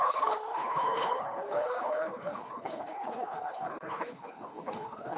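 A flock of laying hens clucking and calling, many birds at once in an overlapping chorus.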